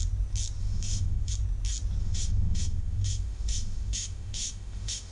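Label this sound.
ratchet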